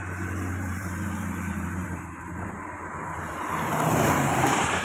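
Light cargo truck passing close by on the highway: engine running under tyre and road noise that swells to its loudest about four seconds in, then starts to fade.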